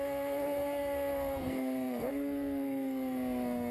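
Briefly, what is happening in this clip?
Superbike engine heard onboard at racing speed, its revs climbing and falling as the bike accelerates and brakes, with sudden pitch jumps at gear changes. Wind rush on the microphone underneath.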